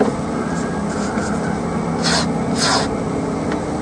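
Flat bristle brush dragging oil paint across a canvas: two short scratchy strokes about two and three seconds in, after a small click near the start, over a faint steady hum.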